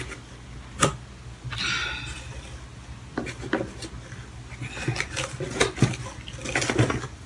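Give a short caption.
Light handling sounds of small figurines being lifted out of a cardboard box: scattered clicks and knocks.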